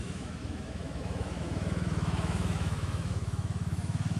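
A motor vehicle's engine running, a low steady throb that grows louder about one and a half seconds in.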